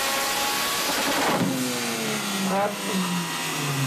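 Mazda RX-7's rotary engine revving hard under load on a dyno, then the revs falling away over the last two seconds as the exhaust shoots flames.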